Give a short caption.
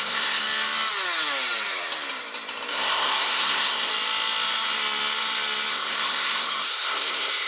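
Two-stroke chainsaw cutting into an ash trunk at full throttle in three long stretches, the revs dropping and climbing back up between them.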